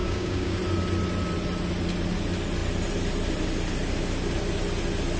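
Nissan Diesel car-lifter truck's diesel engine running steadily with its PTO engaged for the hydraulics, a low even drone.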